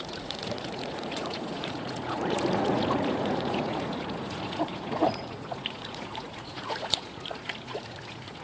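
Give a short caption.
Ducks dabbling at the water surface, their bills sieving and slurping up small floating food.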